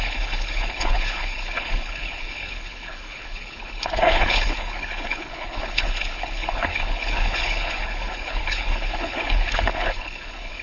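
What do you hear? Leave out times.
Downhill mountain bike ridden fast down a dirt trail, heard from a helmet-mounted camera: a steady rumble of wind on the microphone and tyres on dirt, with the bike rattling over bumps and a few sharp knocks from harder hits.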